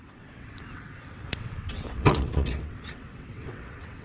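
Metal clicks and a small rattle, then a loud clunk and smaller knocks a little past halfway, as the hood of a 1966 Ford Fairlane is unlatched and raised.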